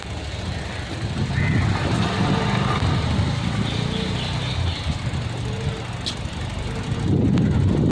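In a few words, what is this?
vehicle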